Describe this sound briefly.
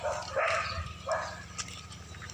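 A dog barks several times, short sharp barks, over the steady running of a vehicle engine.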